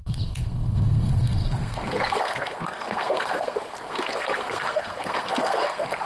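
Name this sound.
water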